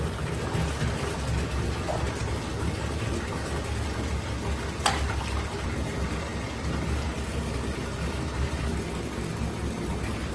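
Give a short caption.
Tap water running into a bathtub in a steady gush as the tub fills, with a few small plinks. Before it, a row of separate knocks and clicks of plastic being handled.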